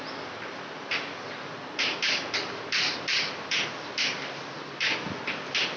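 Chalk writing on a chalkboard: an uneven run of about a dozen short, sharp scratches and taps as letters are written, starting about half a second in.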